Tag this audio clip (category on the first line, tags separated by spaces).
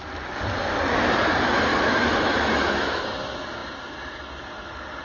Soundscapes > Urban
Field-recording Railway Tram